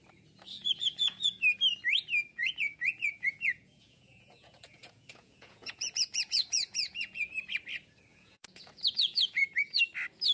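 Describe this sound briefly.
Male green leafbird (cucak ijo) singing in three bursts of rapid, sliding chirped notes, with short pauses between them.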